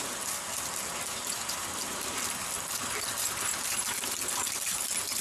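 A German shorthaired pointer's paws crunching and rustling through dry stubble, the footfalls growing denser and louder about three and a half seconds in as the dog runs close by.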